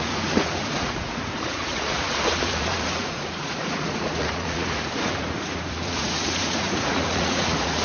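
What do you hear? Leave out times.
Sea water rushing and splashing along a moving boat's hull, with wind buffeting the microphone and a steady low hum from the boat's engine underneath.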